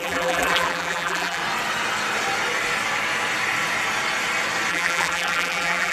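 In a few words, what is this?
hair clippers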